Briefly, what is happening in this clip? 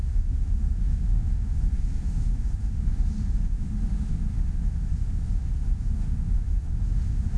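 Steady low rumble of background noise in a large, nearly empty terminal hall, with a faint hiss over it.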